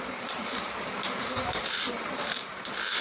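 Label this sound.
sandpaper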